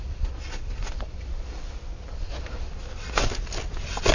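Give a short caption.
Folding shovel chopping and scraping into root-laced forest soil, with roots and dry grass torn out by hand: a run of sharp strikes and scrapes.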